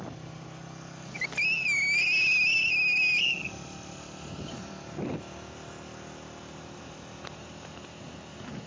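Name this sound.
motorcycle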